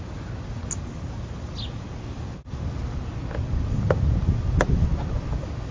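Hand-fitting of a Jeep Cherokee XJ's overhead dome light: a few sharp plastic clicks, most in the second half, as the bulb goes in and the lens cover snaps on, over steady low background noise.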